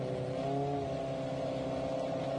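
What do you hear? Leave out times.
Sportbike engine held at high revs during a burnout, the rear tyre spinning against the stand.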